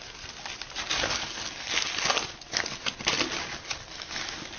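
Newspaper wrapping crinkling and rustling as it is pulled and crumpled off a potted orchid plant, in a series of uneven crackly rustles.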